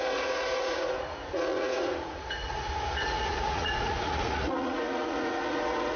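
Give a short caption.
BNSF diesel freight locomotives passing close by with a deep rumble while the lead unit's multi-tone air horn sounds a blast, a short blast.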